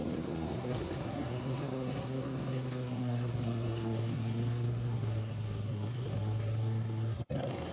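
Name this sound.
lawn tractor engine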